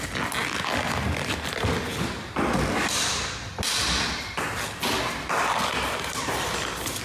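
Handling noises on a work table: a series of light knocks, taps and rustles. The loudest is a sharp knock about three and a half seconds in.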